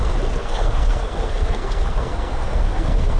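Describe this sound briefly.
Steady outdoor rushing noise with a heavy low rumble and a few faint ticks, like flowing water or wind on the microphone.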